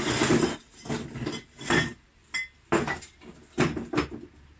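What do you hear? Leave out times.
Metal tools and small parts clattering and scraping on a wooden workbench as they are rummaged through by hand.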